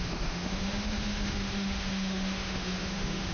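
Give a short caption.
Quadcopter's electric motors and propellers whining, heard from a camera carried on the craft, the pitch wavering up and down as the throttle changes. Rough buffeting noise runs underneath.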